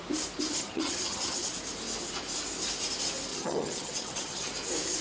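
Marker pen writing on a whiteboard: a string of short strokes in the first second, then longer stretches of scratchy rubbing as a word is written out.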